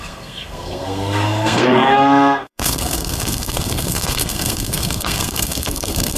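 A cow moos once, a long low call that swells in loudness and is cut off abruptly about two and a half seconds in. After that, a small fire of twigs and sticks crackles with sharp scattered pops.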